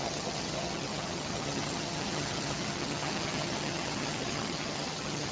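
Sea waves breaking over and washing around a rocky shore, a steady rushing surf with no separate crashes.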